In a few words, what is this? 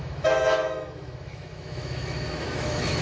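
locomotive horn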